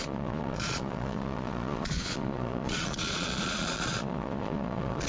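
Wire-feed welding arc crackling steadily as a bead is run on steel, with a brighter hiss that cuts in and out abruptly several times.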